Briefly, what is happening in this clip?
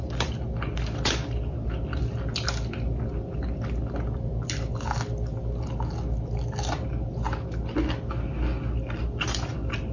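Close-miked chewing and mouth sounds of a person eating pancakes and crisp bacon, with many small crunches and sharp clicks, over a steady low hum.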